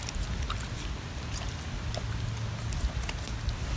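German Shepherd chewing and nosing at baked potato skins on the ground: faint, scattered small crunches and mouth clicks.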